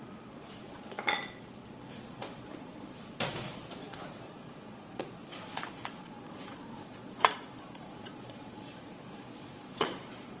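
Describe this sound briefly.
Scattered sharp knocks and clacks from dough and hinged plastic bread moulds being handled on a wooden bakery bench, about ten over the stretch, over a steady background hum.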